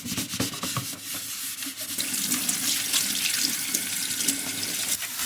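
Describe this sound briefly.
Kitchen tap water running into a stainless steel sink in two long spells.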